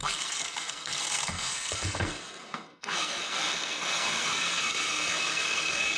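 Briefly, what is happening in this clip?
Electric starter cranking a Yanmar two-cylinder diesel engine without it catching.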